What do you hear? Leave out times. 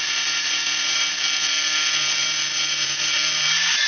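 AC TIG welding arc on cast aluminium buzzing steadily during a crack repair.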